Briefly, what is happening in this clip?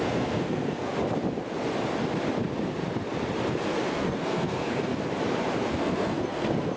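Atlantic surf breaking and washing up the beach, a steady rushing noise, with wind buffeting the microphone.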